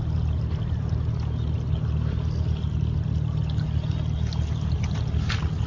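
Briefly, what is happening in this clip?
Steady outdoor ambience: a constant low hum under a trickling, water-like noise, with a few short clicks.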